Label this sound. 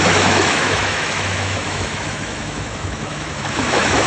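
waves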